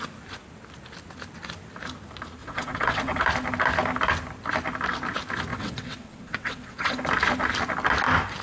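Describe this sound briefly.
Gloved hand pressing and patting crumbly semolina dough flat in a baking pan: scraping and crackling in several bursts.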